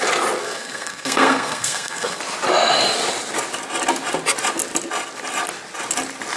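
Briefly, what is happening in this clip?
Hand work with a steel wire cable and a large crimping pliers.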